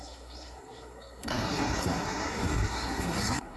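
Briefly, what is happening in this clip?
Small birds chirping repeatedly outdoors.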